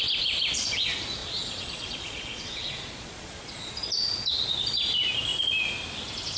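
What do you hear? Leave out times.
Birds singing.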